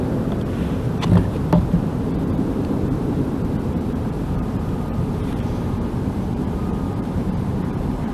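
Steady low rumble of outdoor background noise, broken by two sharp knocks close together about one and a half seconds in.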